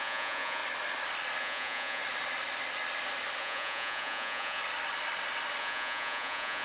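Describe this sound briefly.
Piston engine and propeller of a Diamond single-engine trainer running steadily at full power in a go-around climb, heard inside the cockpit.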